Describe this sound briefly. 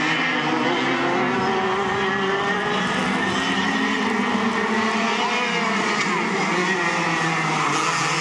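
Racing go-kart engines revving up and down as the karts lap the track, two or more engines overlapping, their pitch rising and falling continuously through the corners and straights.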